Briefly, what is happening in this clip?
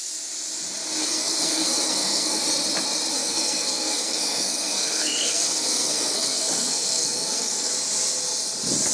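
Steam locomotive Bunty, a narrow-gauge engine built by Neville Smith and Alan Keef in 2010, hisses steadily as steam blows from its open cylinder drain cocks.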